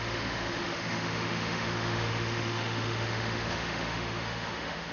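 Ride-on groundskeeping machine on a football pitch running with a steady engine-like hum, fading out near the end.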